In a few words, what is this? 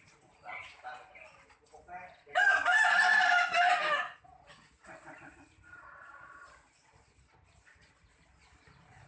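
rooster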